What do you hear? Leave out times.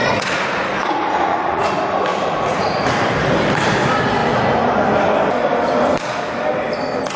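Indoor field hockey game in a reverberant sports hall: repeated sharp knocks of hockey sticks striking the ball on the wooden floor, with players' voices calling out.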